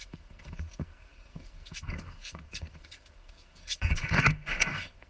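Handling noise: scattered clicks and light knocks, with a louder burst of rustling and thumps about four seconds in.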